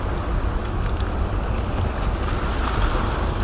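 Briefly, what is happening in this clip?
Steady rushing of water pouring through an open dam and down the rocky stream, with a few faint clicks.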